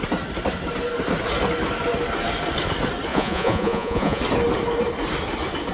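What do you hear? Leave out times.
E257 series 2500 electric multiple unit running past along the platform: a steady rumble with its wheels clacking over the rail joints.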